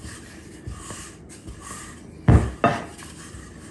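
A wooden rolling pin rolling pie dough on a floured countertop, with faint rubbing. About two and a half seconds in come two sharp knocks a third of a second apart, as the pin hits the counter.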